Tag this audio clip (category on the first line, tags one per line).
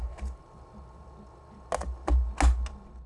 Sound effects > Objects / House appliances
Blue-brand
Blue-Snowball
close
container
foley
lid
open
plastic